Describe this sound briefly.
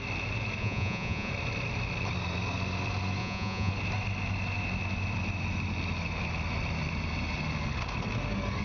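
Yamaha R1 sport bike's inline-four engine under way.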